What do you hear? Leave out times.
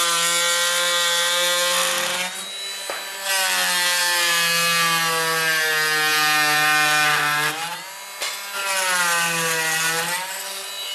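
Fein MultiMaster oscillating multi-tool cutting wooden door shims off flush with the jamb: a steady buzzing whine whose pitch dips as the blade bites into the wood and recovers as it frees. It runs in several cuts with brief pauses between them.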